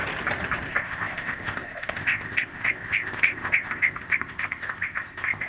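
A flock of pigeons flapping their wings as they are driven up to take off. From about two seconds in there is a fast, regular run of short sharp sounds, about three a second.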